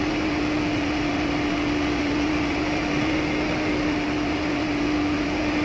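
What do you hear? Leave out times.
Steady engine-room machinery drone: a continuous mechanical noise with a strong, steady mid-pitched hum.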